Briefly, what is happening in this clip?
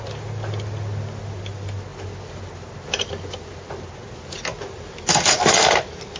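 Metal parts of a home-built milling machine tail stand handled and fitted together on a wooden bench: light clicks.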